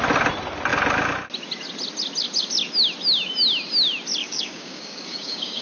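Birdsong: a run of quick whistled notes, each sweeping downward in pitch, about four a second, then a faster, fainter trill near the end. Before it, a steady mechanical running noise cuts off abruptly about a second in.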